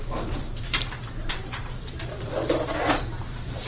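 Room noise: a steady low hum under scattered light clicks and knocks, with a low, muffled, voice-like sound in the second half.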